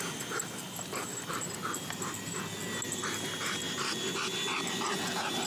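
A dog panting in quick, rhythmic breaths, about three a second, louder in the second half.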